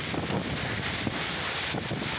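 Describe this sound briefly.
Storm wind gusting hard with heavy rain, the gusts buffeting the microphone.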